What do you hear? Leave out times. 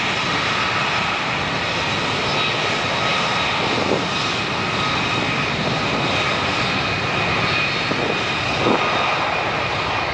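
Airbus A340-600's four Rolls-Royce Trent 500 turbofans running at takeoff thrust during its takeoff run: a steady jet roar with high whining fan tones, slowly growing fainter as the airliner moves off.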